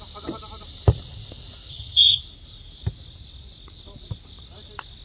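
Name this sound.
insects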